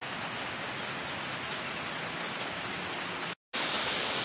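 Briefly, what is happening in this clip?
Waterfalls rushing as a steady hiss of falling water, heard in several spliced takes.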